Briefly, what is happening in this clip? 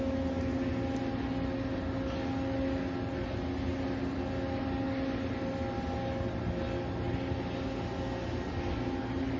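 Steady machinery hum in a heavy machine shop, a continuous drone with a few constant tones over a low rumble.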